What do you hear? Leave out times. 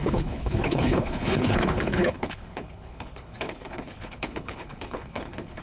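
Rubber floor mats being pulled out of a Jeep and handled right beside the microphone.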